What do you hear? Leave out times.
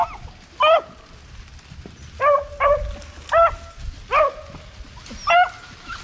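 A pack of rabbit hounds baying as they run a rabbit's trail.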